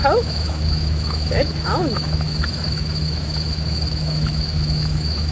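Crickets chirping in one steady, continuous high-pitched trill, over a low steady hum.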